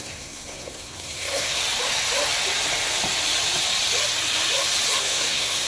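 Tomato going into hot oil with sautéing onion, garlic and ginger: the frying sizzle jumps up loudly about one and a half seconds in and then holds steady.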